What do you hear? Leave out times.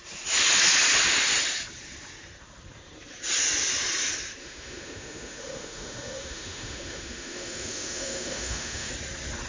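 Welsh Highland Railway Beyer-Garratt steam locomotive standing in the station, hissing steam.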